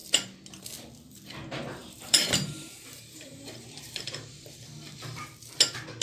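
Wire potato masher working boiled potatoes in a stainless steel bowl, with scattered clinks of metal on metal as it strikes the bowl; the loudest clink comes about two seconds in.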